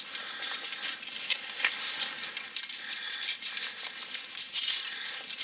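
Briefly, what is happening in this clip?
Seasoning being shaken onto a raw ribeye steak on aluminium foil: a steady patter of fine grains hitting the meat and the foil.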